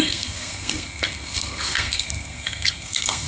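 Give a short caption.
Close-up chewing of hard, brittle nonfood pieces of the kind eaten for pica.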